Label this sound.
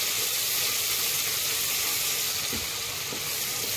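frying onions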